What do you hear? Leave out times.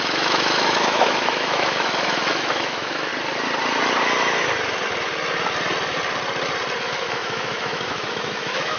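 Small motorbike engine running as it rides a rough dirt track, mixed with steady wind noise on the microphone.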